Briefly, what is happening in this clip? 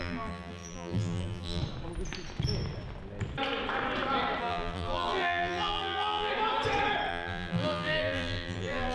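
Indoor futsal game in a large sports hall: players' shouts and calls mixed with the thuds of the ball being kicked and bouncing on the hard court floor.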